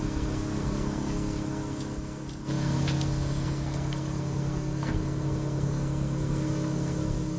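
An engine running steadily with an even hum. Its pitch and level step up about two and a half seconds in.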